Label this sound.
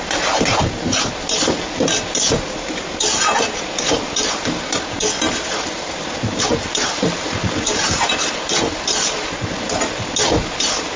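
spatula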